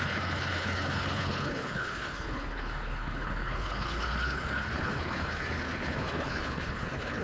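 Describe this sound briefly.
Caterpillar D6H Series II bulldozer's six-cylinder diesel engine running under load as the dozer pushes and grades dirt.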